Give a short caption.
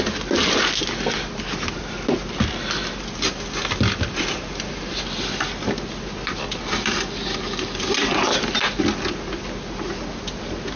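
Scattered clicks and knocks of an electrofusion welder's metal case and a hand tool as the case is worked loose and handled.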